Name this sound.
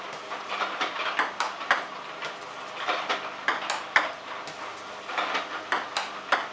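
table tennis ball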